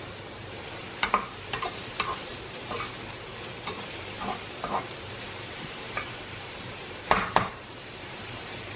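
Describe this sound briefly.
Chopped button mushrooms sizzling steadily in oil in a frying pan, while a utensil stirs them and knocks and scrapes against the pan in short, irregular clacks.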